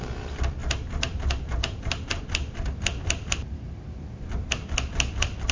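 Typewriter keys clacking in two quick runs of about six strokes a second: a longer run from about half a second in, a short pause, then a shorter run. A steady low rumble lies underneath.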